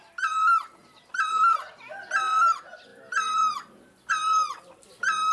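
Great barbet calling: a loud, clear note repeated just under once a second, about seven times in a row, each note dropping in pitch at its end.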